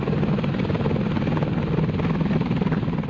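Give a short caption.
AH-64 Apache attack helicopter's rotor and twin turboshaft engines running at close range, a steady, loud low drone.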